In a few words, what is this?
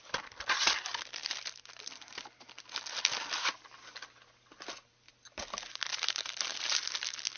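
plastic wrapper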